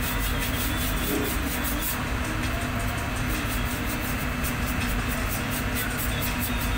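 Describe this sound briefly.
Paintbrush strokes scratching faintly over paper as paint is spread, short and irregular, over a steady low hum.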